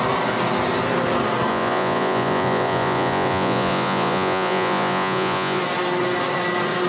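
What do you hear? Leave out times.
A pack of two-stroke Rotax Mini Max racing karts running around the circuit: a steady, high buzz of many overlapping engine notes. Each kart has a 125 cc engine of about 15 hp.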